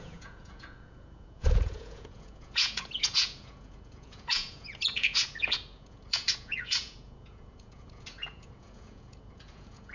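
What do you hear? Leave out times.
Budgerigars chirping and squawking in short, scattered calls that come in clusters.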